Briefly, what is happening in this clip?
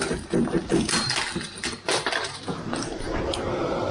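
Hands working the edge of a stretch-ceiling film along its loose wall-mounted profile: irregular sharp clicks and snaps with rustling.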